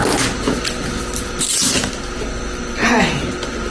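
Hands working at the lid of a cardboard gift box to pry it open: a few light knocks and scrapes, then a short, high rasp a little under two seconds in. A brief vocal sound about three seconds in.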